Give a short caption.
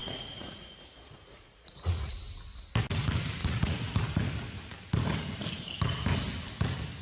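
Basketballs bouncing on an indoor court, with repeated sharp bounces that echo through the gym hall. Short high squeaks from sneakers on the court floor come between the bounces.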